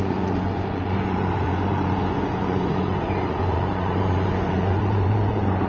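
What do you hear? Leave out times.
Diesel engine of a ship-mounted grab crane running with a steady low drone that swells and eases as it works.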